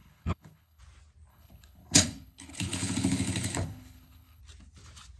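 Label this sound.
sewing machine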